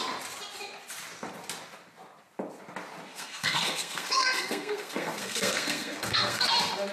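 Rubber squeaky dog toy giving short high-pitched squeaks while a dog plays with it. The squeaks come thicker and louder in the second half.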